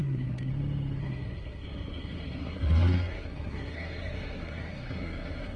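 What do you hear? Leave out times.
Motorcycle engine ticking over at low revs with a steady hum.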